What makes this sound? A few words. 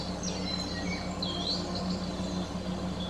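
bird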